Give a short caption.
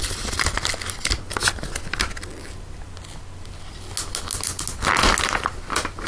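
Clear plastic shrink-wrap being torn and peeled off a smartphone box, crinkling and crackling.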